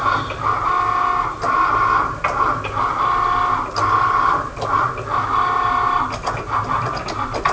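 Cricut Maker cutting with its fine-point blade: the carriage and roller motors whine steadily in runs of about a second, stopping and restarting with small clicks as the carriage changes direction.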